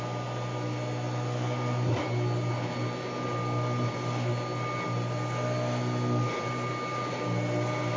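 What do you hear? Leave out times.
1979 Kirby upright vacuum cleaner running while pushed over carpet: a steady high motor whine over a strong deep hum.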